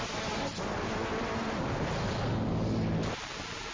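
A steady, loud hiss-like noise fills the sound, with the faint low tones of a women's choir singing underneath it; the singing drops out near the end.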